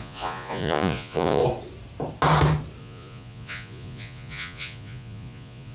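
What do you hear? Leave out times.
Eggs being cracked on the rim of a metal bowl and their shells broken apart by hand: a string of sharp cracks and taps.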